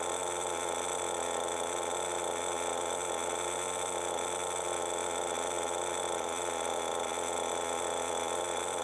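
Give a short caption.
Veco .21 two-stroke nitro engine of an RC buggy running steadily at an even speed, without revving up or down.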